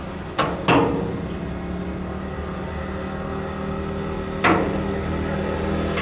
岐頭碼頭, Baisha Township - In the dock
In the dock
Zoom H2n MS+XY
Penghu County, Baisha Township, 22 October 2014, 10:26